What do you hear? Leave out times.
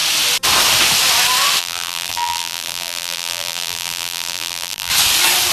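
Sliced mushrooms sizzling as they fry in oil in a nonstick pan, with a spatula stirring them and scraping against the pan.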